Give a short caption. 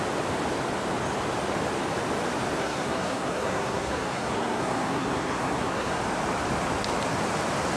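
A river running high and fast after heavy rain, its water rushing steadily through rapids. A few short clicks.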